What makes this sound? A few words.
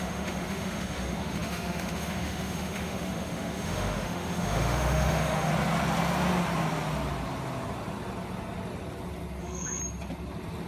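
tractor engine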